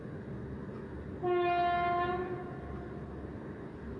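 A single horn blast lasting just over a second, held on one steady pitch with many overtones, that fades out.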